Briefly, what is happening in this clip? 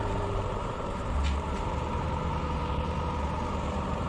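An engine running steadily in the background, a constant hum with a few fixed pitches, with a few light sharp clicks over it.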